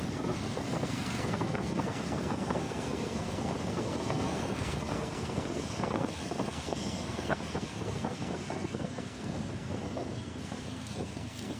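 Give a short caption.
A motorcycle riding along a street.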